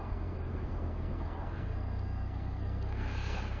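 Touring motorcycle under way: steady engine and wind rumble on the riding microphone, with an oncoming car going past close by at the start.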